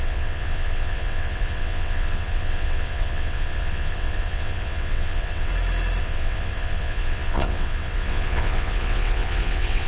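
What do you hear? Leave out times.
Caterpillar 205LC excavator's diesel engine running steadily as the machine swings its upper body round.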